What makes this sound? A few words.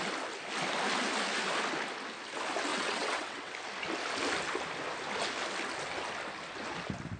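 lake waves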